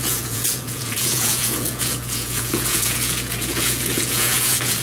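Shiny gift-wrapping paper crinkling and tearing as a present is unwrapped by hand, a dense run of rustles and small crackles.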